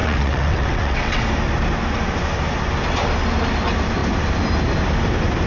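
Large diesel engine of the Caterpillar 6015B demolition excavator running steadily, a low even hum with a few faint clicks.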